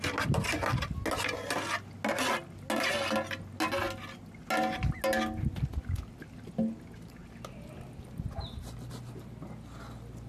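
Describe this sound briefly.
Chopped watermelon flesh tipped from a metal tray into a sieve.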